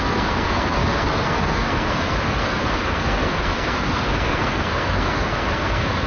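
Steady rushing of a waterfall, an even wash of falling water.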